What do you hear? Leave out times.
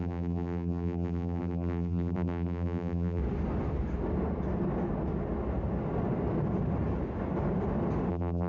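Yokohama Municipal Subway 4000 series train, Mitsubishi hybrid SiC-VVVF control, running between stations, heard from inside the car.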